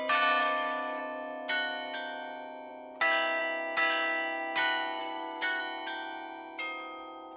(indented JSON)
{
  "title": "Pl. Max Lejeune, Abbeville, France - Carillon de la mairie d'Abbeville",
  "date": "2020-07-01 14:00:00",
  "description": "Abbeville (Somme)\nCarillon de l'Hôtel de ville\nRitournelles automatisées",
  "latitude": "50.11",
  "longitude": "1.83",
  "altitude": "9",
  "timezone": "Europe/Paris"
}